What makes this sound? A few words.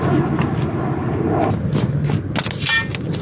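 mallet strikes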